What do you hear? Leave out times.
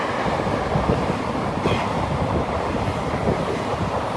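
Long container freight train behind an EF210 electric locomotive running through a station at speed: a steady rumble of wagons with clickety-clack from the wheels over rail joints.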